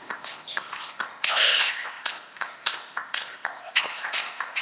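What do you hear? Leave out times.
Table tennis rally.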